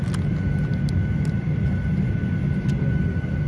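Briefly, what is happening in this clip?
Jet airliner cabin noise.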